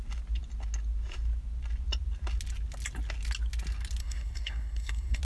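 Steady low rumble inside a car, with scattered small clicks and crackles from chewing a chocolate-coated ice cream bar with a crunchy topping.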